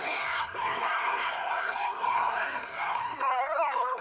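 Several voices shouting and cheering at once, many of them high-pitched, with no break: excited spectators and players yelling on a runner breaking away downfield.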